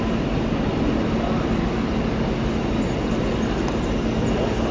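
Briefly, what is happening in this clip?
English Electric eight-cylinder diesel engine of a CP 1400-class diesel-electric locomotive running steadily, a continuous low hum without revving.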